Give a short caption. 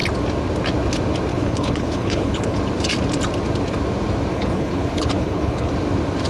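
Eating sounds of wet chewing and lip smacks, with the crinkle of a small paper food packet being handled, over a steady low hum inside a car.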